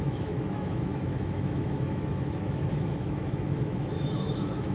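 Steady low rumble of background noise, even in level throughout, with a few faint clicks and a faint brief high squeak about four seconds in.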